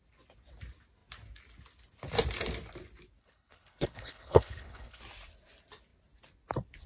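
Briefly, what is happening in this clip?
Irregular thumps, knocks and rustling of a person moving about and handling clothes.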